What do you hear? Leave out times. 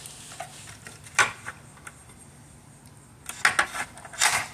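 Hard plastic parts of an Aiper Seagull Plus robotic pool cleaner clicking and knocking as its filter basket and black housing are handled. The knocks come irregularly.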